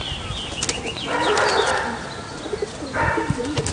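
Pigeons cooing in low, wavering tones, with two short stretches of rushing noise, the first about a second in and the second near the end.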